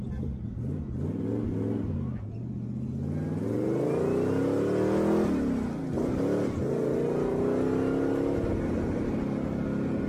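Rat rod's engine revving hard under acceleration, its pitch climbing, dropping sharply about six seconds in as it shifts gear, then climbing again.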